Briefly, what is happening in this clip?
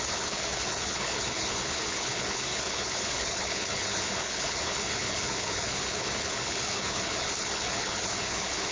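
Chicken thigh frying in a stainless steel pan: a steady sizzle of bubbling fat and juices, with a few faint pops.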